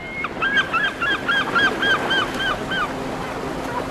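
A bird calling: a quick series of about nine repeated, arching calls, about four a second, over a steady wash of background noise. A faint low steady hum comes in near the end.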